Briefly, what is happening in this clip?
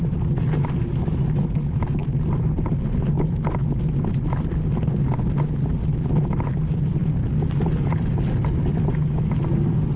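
Mountain bike descending fast over snow, mud and gravel: a loud, steady rumble of tyres on the track and wind on the camera, with many scattered clicks and rattles from stones and the bike.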